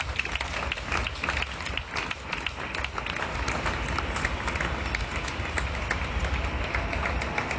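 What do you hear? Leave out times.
A large crowd clapping and applauding continuously.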